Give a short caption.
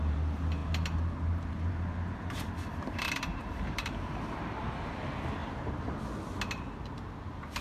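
Vintage Harley-Davidson chopper's V-twin being kick-started: repeated kicks on the kick-start lever, each a sharp mechanical clank and ratchet of the kick-start gear, with the engine not yet catching.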